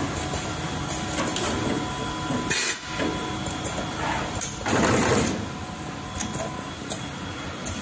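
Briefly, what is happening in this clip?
Automatic wire-crimping machine running.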